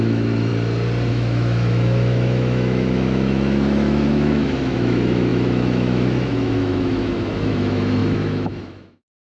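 Motorcycle engine running while riding, with wind and road noise; the engine note drops a little twice, then the sound fades out quickly near the end.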